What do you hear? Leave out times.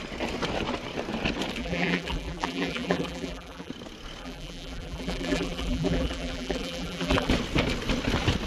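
Mountain bike riding down a dirt trail: an uneven rush of tyre noise with frequent knocks and rattles as the bike goes over bumps.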